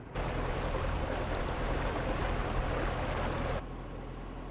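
Narrowboat's engine running steadily under a loud rushing noise that starts abruptly just after the start and cuts off suddenly about a second before the end.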